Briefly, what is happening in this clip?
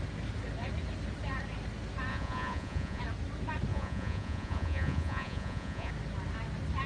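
Steady low drone of a moving bus, with engine and road noise, under scattered background chatter of passengers.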